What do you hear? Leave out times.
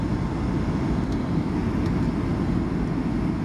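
Steady low roar of a Boeing 757's engines and rushing air, heard inside the passenger cabin on final approach.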